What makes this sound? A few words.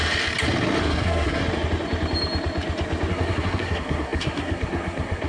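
motorcycle engine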